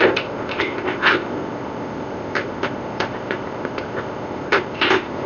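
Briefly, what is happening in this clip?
Wooden watercolour pencils being picked up, sorted and set down on a tabletop: irregular light clicks and taps of pencils against each other and the table.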